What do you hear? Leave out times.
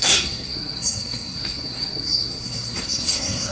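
Outdoor rural ambience: a steady high-pitched insect drone.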